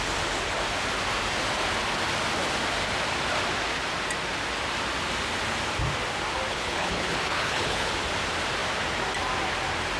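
A steady, even rushing noise throughout, with a few faint clicks and one short low thump about five and a half seconds in.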